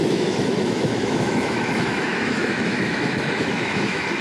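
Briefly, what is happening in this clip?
EN57 electric multiple unit pulling away and passing close by, its wheels rumbling and clacking over the rails.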